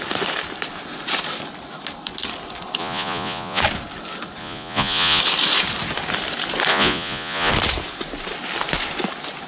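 Footsteps through dry brush and leaf litter: irregular crunching with several sharp cracks, and a longer rustle about five seconds in.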